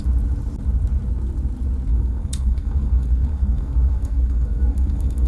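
Wood-burning stove fire burning with a steady low rumble and a few scattered soft crackles and pops.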